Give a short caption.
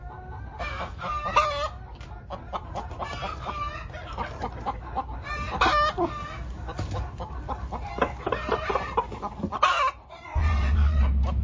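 Backyard chickens.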